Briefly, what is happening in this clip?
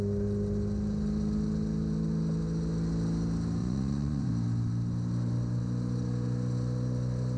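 MGB GTS engine running hard as the car is driven at speed.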